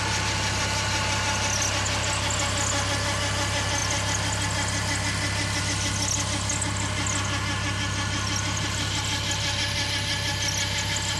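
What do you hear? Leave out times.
Farm tractor engine running steadily, together with the steady whir of the harvest machinery working the straw beside it. The sound is loud and unbroken, a low hum with a high whine over it.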